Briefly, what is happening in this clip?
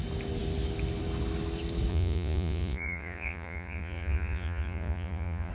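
Outdoor rural ambience: small birds chirping in short, quick calls over a steady low background rumble.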